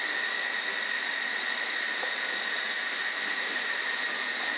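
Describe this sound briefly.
Steady, high-pitched whine of machinery.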